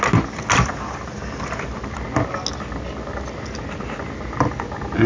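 Light clicks and taps of small diecast toy cars being handled and put down on a turntable, several in the first second, then quiet room tone. A short vocal sound near the end.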